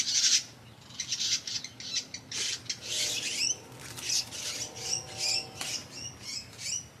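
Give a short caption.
Small birds chirping and twittering in dense, rapid runs of high calls.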